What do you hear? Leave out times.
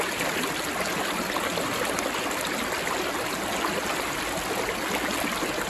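Shallow creek water rushing and rippling steadily over a rocky riffle.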